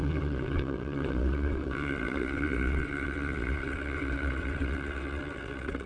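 Small motorcycle engine running at low speed with a steady whine, which dies away about five and a half seconds in as the bike comes to a stop.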